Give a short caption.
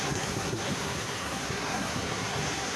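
Steady road traffic noise from cars and a motorcycle driving along a busy multi-lane street below, a continuous even hum without distinct events.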